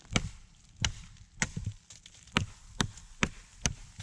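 TOPS Bushcrafter Kukri 7.0 machete chopping into a thick branch of hardwood that looks like beech: about seven sharp blows, roughly half a second apart.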